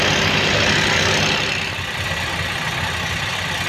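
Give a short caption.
Diesel engine running steadily at idle.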